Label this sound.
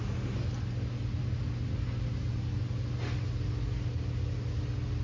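machine hum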